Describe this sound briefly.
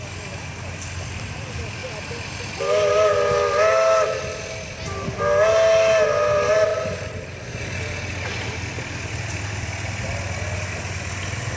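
Model 43 0-4-0 steam locomotive's whistle, blown in four blasts that sound several notes together.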